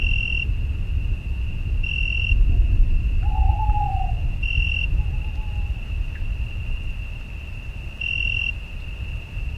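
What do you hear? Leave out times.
Night-time nature ambience: crickets trilling steadily on one high note.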